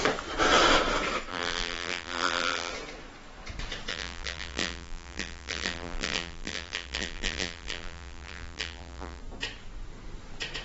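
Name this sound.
breathing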